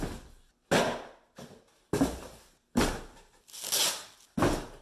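Cardboard shipping boxes tossed onto a tile floor: a series of about seven loud thuds, roughly one a second, the one near three and a half seconds in drawn out with a scraping hiss.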